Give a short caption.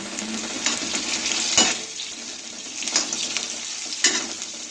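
Garlic cloves, whole spices and dried red chillies sizzling in hot mustard oil in a steel kadhai, roasting in the oil, with a steady frying hiss. A metal spoon scrapes and stirs against the pan over and over.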